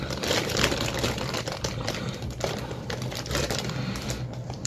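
Plastic packaging crinkling in irregular small crackles as a figure's small parts are unwrapped by hand.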